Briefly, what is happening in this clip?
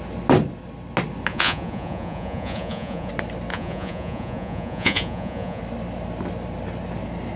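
Hammer striking a center punch on a metal part to set punch marks.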